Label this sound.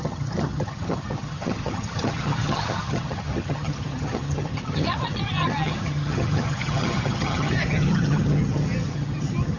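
wind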